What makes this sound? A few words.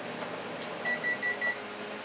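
microwave oven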